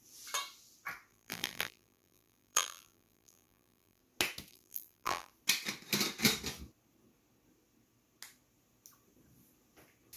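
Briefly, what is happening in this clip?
A metal spoon clicks and taps against a stainless steel mixing bowl while greens are tossed and rustled by gloved hands. The clicks come irregularly.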